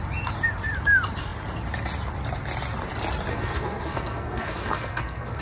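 Yellow lacewing Indian ringneck parakeet giving three short chirps in quick succession about half a second in, with some wing flapping, over a steady low hum. A single click comes near the end.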